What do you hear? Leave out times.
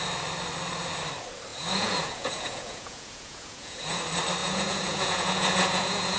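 Quadcopter's electric motors and propellers spinning up in spurts, with a high thin whine.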